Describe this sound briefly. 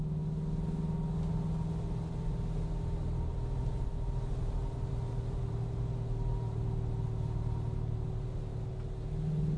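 Chrysler 440 cubic-inch (7.2 L) V8 of a modified 1974 Jensen Interceptor Mk3, heard from inside the cabin, running steadily under way. Its deep note steps up and down several times as the load changes.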